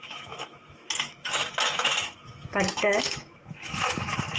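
Whole dry spices, star anise pods and cinnamon sticks, dropped by hand into a stainless-steel mixer-grinder jar, clattering against the metal and the almonds and bay leaves already in it in a few short bursts.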